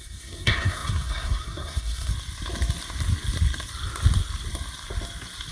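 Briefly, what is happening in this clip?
Food sizzling as it fries in oil in a metal pot over a wood fire, stirred with a wooden spoon, with a few short ringing tones.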